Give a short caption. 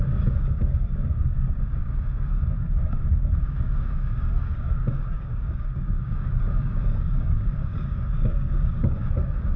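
Wind buffeting the microphone in a steady low rush, over water rushing and splashing along the hull of a sailing yacht heeled hard and driving through the waves.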